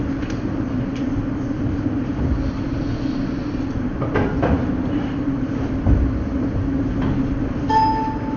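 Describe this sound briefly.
Steady low hum from a microphone and PA system.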